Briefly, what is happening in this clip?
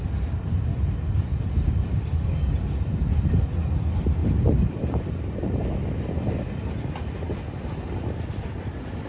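British Pullman railway coaches rolling past, a continuous rumble of wheels on rails with scattered clicks over the track.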